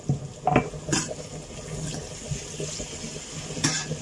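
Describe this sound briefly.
Sliced zucchini, bell pepper and onion sizzling in oil in a stainless steel frying pan, with a metal slotted skimmer stirring them and clinking against the pan now and then.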